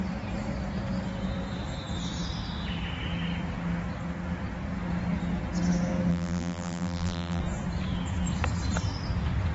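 Birds chirping in two short bursts of high, gliding calls over a steady low outdoor background hum.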